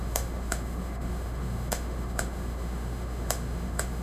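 Sharp clicks of a stylus pen tapping and lifting on a tablet screen while handwriting, about seven of them and mostly in pairs, over a steady low electrical hum.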